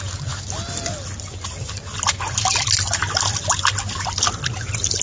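Water splashing and dripping as hands scoop it over a wet dog standing in shallow water. It is quiet at first, then a run of irregular splashes starts about one and a half seconds in.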